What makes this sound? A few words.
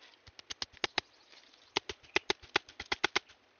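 machete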